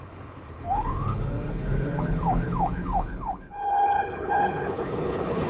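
Police car siren: a rising wail about half a second in, then a fast up-and-down yelp, over a low engine rumble. It stops abruptly about three and a half seconds in, followed by a steady horn blast and the rising rush of an approaching train.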